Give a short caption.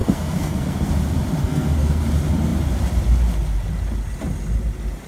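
Twin Mercury outboard motors running at low speed under joystick control, their propellers churning the water into wash, with wind buffeting the microphone.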